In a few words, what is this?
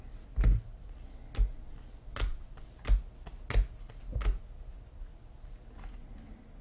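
trading cards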